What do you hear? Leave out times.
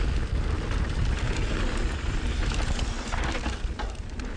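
Mountain bike running fast down a dirt trail: tyres rolling over dirt and roots, with the bike clattering over bumps throughout. Heavy wind rumble on the camera's microphone.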